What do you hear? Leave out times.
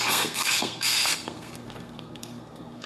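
Boiled crawfish being broken apart and peeled by hand.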